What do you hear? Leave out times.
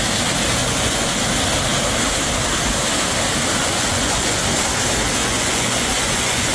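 Waterfall on the Borovniščica stream in Pekel Gorge, a steady even rush of falling water.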